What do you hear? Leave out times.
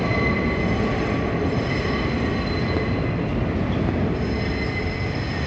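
New York City subway train (the 3 express) approaching through an underground station.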